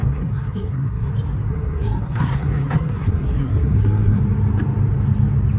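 A motor running with a steady low hum that grows louder about four seconds in, with a short high chirp about two seconds in.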